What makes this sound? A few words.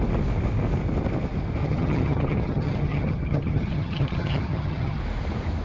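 vehicle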